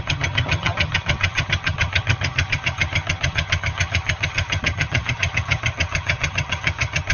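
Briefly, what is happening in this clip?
Two-wheel walking tractor's single-cylinder diesel engine chugging steadily in quick, even beats while it plows through wet mud.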